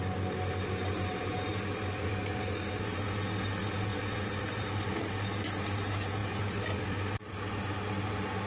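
A steady low mechanical hum, like a small motor or fan running, with a few light clicks over it. The sound cuts out for an instant about two-thirds of the way through.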